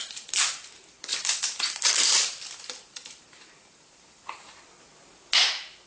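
Plastic wrapping crinkling and tearing as it is picked off a lotion bottle for about three seconds. A faint click follows, then a single sharp click of the bottle's plastic flip-top cap snapping open.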